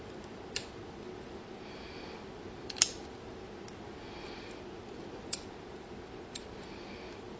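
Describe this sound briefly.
Small metal clicks of steel tweezers and a pick working parts out of a Bowley lock's brass cylinder plug during disassembly.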